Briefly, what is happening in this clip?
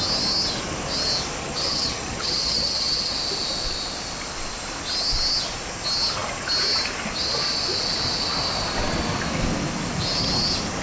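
Insects chirping: short pulsed chirps repeating in small groups over a steady high-pitched trill, with a steady low noise beneath.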